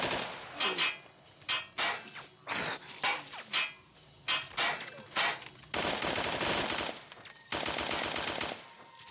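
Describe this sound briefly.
Automatic gunfire: long bursts of rapid shots with short pauses between them, several guns firing at once.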